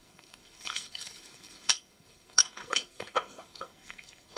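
A collet chuck with an end mill being handled and set into the spindle of an NGF-110 milling machine: a series of sharp metal clicks and taps, irregularly spaced, with a soft rustle about a second in.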